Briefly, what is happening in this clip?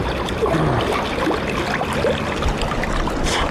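River water flowing and trickling close to the microphone.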